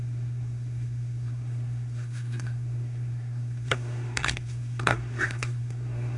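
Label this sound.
craft tools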